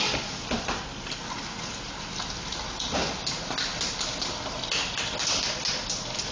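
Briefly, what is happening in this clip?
Irregular knocks, taps and rubbing from hands and a plastic fondant smoother working fondant onto a cake, over a steady hiss.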